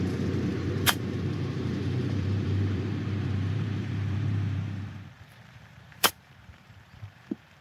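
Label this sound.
golf club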